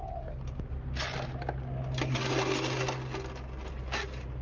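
Blanched blood cockles clattering against a metal ladle and pot as they are scooped out, the shells knocking and clinking on the steel and on each other in rattling bursts about a second in, from about two to three seconds in, and once more near the end.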